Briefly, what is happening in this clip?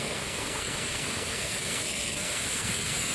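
Floodwater pouring through a dam's opened spillway gates: a loud, steady roar of rushing water.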